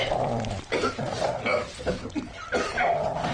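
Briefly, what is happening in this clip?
A man gagging and retching on a mouthful of food.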